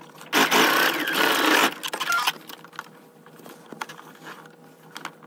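Brief rustling and scraping of fabric being handled for about two seconds near the start, then near silence with a few faint clicks.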